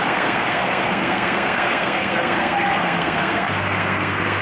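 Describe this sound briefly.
Steady rush of falling water from a two-tier waterfall and its stream, an even hiss without a break.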